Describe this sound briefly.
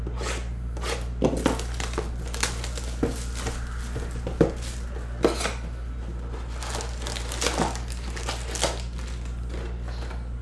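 Foil trading-card packs and a card box being handled and opened: scattered sharp crinkles, crackles and taps over a steady low hum.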